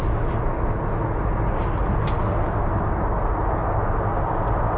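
Steady low rumbling outdoor background noise, with one short sharp click a little over two seconds in.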